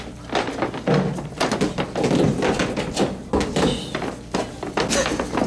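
A string of knocks, taps and clatters from broom, mop and pole handles being pushed through the metal handles of restroom stall doors to bar them shut.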